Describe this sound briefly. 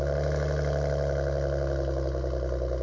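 2018 Maserati Ghibli SQ4's twin-turbo V6 starting up from cold and settling into a loud high idle, with vapour from the quad exhausts.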